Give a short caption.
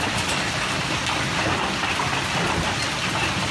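Heavy hailstorm: large hailstones and rain coming down in a dense, steady noise, with many sharp knocks of hailstones striking hard surfaces.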